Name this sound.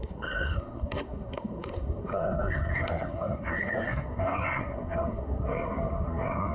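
hound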